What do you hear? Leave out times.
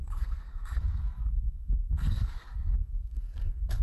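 Feiyue FY-06 6WD radio-controlled rock racer's electric drive whining in repeated throttle bursts, the whine rising and falling, over a heavy low rumble with irregular thumps.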